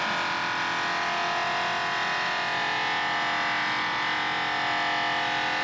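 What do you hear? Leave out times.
Handheld electric polisher with a buffing pad running steadily against an aluminum fuel tank, a constant motor sound that holds its level throughout.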